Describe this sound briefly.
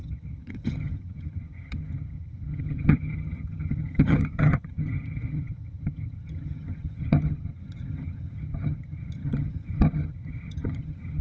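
Plastic sit-on kayak being paddled.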